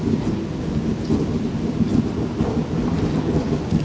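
Low, uneven rumbling and rustling from a clip-on microphone rubbing against vestments as its wearer walks.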